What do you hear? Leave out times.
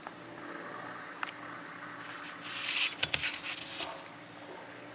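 Steady background machine hum.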